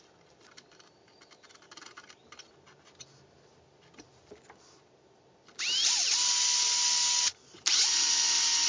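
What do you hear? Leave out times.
Hand-held power drill running in bursts on a CNC router frame.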